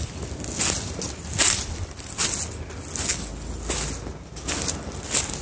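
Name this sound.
footsteps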